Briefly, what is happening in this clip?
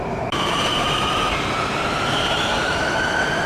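BTS EMU-A2 electric metro train running, heard from aboard, with rumbling track noise under a steady whine.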